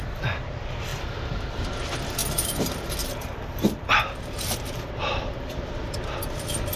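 Semi truck running with a steady low rumble, with a few short sharp sounds about two and a half and three and a half seconds in and again near the end.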